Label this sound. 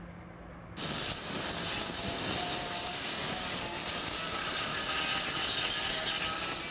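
power tool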